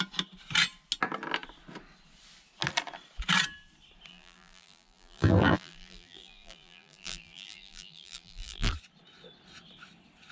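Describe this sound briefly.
Irregular metallic clicks, clinks and knocks of a combination wrench and loose metal parts as an old small two-stroke engine is dismantled by hand, with a few louder knocks.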